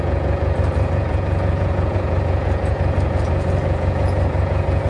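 Fishing boat's engine idling: a steady low drone with a fainter steady hum above it.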